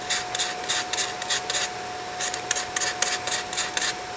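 Watchmaker's screwdriver blade scratching against a tiny steel watch part held in tweezers: short scraping strokes, about three or four a second, in two runs with a brief pause between them and one last stroke near the end.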